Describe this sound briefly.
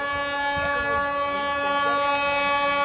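Diesel locomotive horn sounding one long, steady blast at a single pitch over the low rumble of the moving train.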